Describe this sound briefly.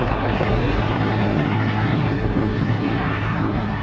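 A rescue helicopter flying past low.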